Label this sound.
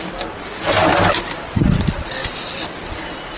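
pigeon wings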